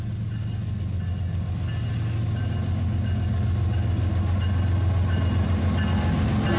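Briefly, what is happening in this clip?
A train's steady running rumble that grows gradually louder as it approaches.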